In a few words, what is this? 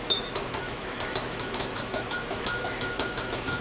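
spoon in glass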